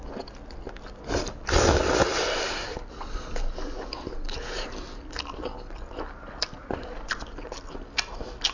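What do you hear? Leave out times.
Close-up eating sounds of rice noodles in spicy broth being slurped and chewed: wet clicks and smacks throughout.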